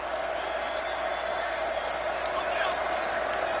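Stadium crowd noise: a steady roar of many voices from a large football crowd.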